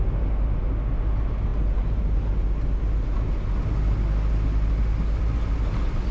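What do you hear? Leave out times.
Interior of a bus with a 2009 Hyundai engine, driving along: a steady low engine rumble mixed with road noise, heard from inside the cabin.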